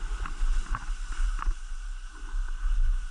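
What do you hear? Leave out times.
Wind buffeting the microphone, a fluttering low rumble under a steady hiss.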